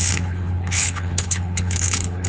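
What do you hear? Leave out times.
Hand socket ratchet clicking as bolts are backed out of a TH400 automatic transmission's valve body.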